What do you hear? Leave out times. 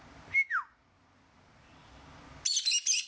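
Peach-faced lovebird calling over and over, loud.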